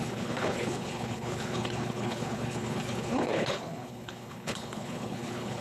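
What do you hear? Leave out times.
Steady mechanical hum of a running machine in a workshop.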